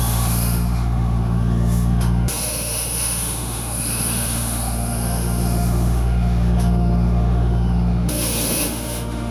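John Deere 1585 front-mount mower's diesel engine running steadily under load as its front rotary broom sweeps snow, with a steady hiss over the engine. The engine tone shifts abruptly twice.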